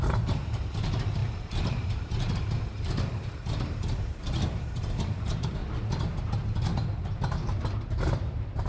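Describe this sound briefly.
The 1951 International rat rod's cammed engine running.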